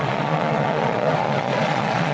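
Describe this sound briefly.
Several Reliant Robin three-wheeler banger racers running together, their small engines making a steady, layered drone with pitches shifting slightly.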